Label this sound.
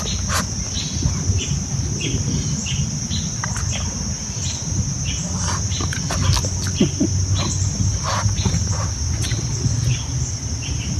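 puppy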